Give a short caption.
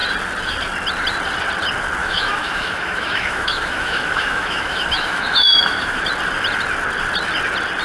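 Bird calls at a bald eagle nest.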